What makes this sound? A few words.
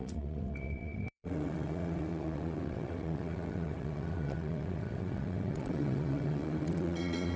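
haul truck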